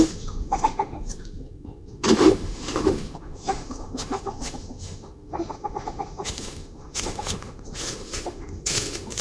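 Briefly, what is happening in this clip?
Domestic chickens clucking on and off in short calls, mixed with brief rustles and knocks.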